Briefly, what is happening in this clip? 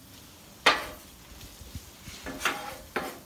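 Metal spatula scraping and clacking on the steel cooktop of a Blackstone flat-top griddle as it tosses stir-fried spaghetti noodles and shredded vegetables.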